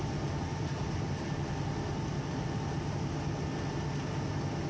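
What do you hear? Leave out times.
Steady drone of running boat machinery: a low hum with a few faint, steady higher tones, unchanging throughout.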